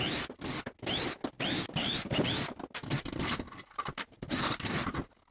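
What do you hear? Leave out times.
Cordless drill driver backing screws out of a wooden shipping crate, its motor whirring in many short bursts that each rise in pitch, with scraping and knocks of wood in between.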